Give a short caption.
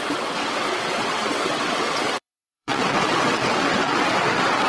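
Steady rushing of flowing water, with scattered faint clicks and a few faint high chirps.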